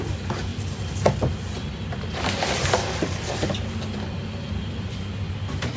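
Cardboard shipping box being opened by hand: flaps scraping and rustling as they are folded back, with a louder scrape about two seconds in and a few light knocks, over a steady low hum.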